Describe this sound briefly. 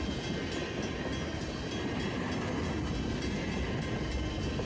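Tank cars of a Canadian Pacific freight train rolling past. The steel wheels on the rails make a steady rumble with a rhythmic clatter over the rail joints.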